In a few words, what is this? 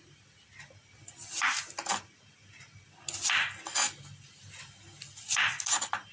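knife chopping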